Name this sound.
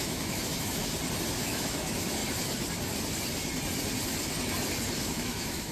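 passing train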